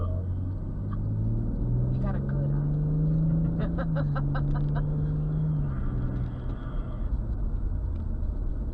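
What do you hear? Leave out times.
BMW M240i's turbocharged inline-six heard from inside the cabin over tyre and road rumble, running at a steady cruise.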